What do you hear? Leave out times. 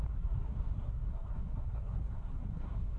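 Toyota FJ Cruiser's 4.0 V6 and tyres heard from inside the cabin while driving on a dirt forest track: a steady low engine drone with road rumble and a few small clicks and rattles.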